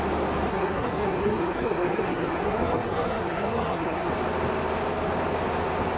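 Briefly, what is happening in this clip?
ECW-bodied Leyland Olympian double-decker bus heard from inside the lower deck on the move. The engine runs under load with road noise, its pitch rising and falling several times.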